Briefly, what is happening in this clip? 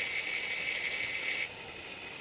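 Bench grinder wheel running with a steady high whine, while steel parts of a pneumatic chipping hammer (the chisel and the cylinder) are pressed against it. The grinding and polishing hiss swells and fades as each part is pushed on and eased off the wheel.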